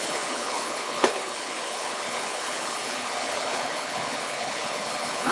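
Dyson vacuum cleaner running steadily, a hiss with a thin high whine. A sharp knock comes about half a second in, and a short bark from the pug comes near the end.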